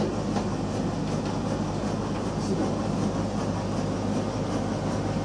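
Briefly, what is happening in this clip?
Steam machinery of the steamboat SS St. Georg running steadily underway, a continuous mechanical drone.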